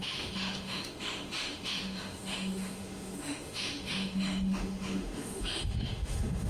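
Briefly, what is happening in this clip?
Factory machine room sound.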